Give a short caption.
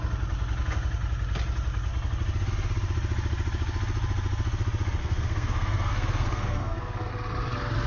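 Royal Enfield Himalayan's 411 cc single-cylinder engine running on the move.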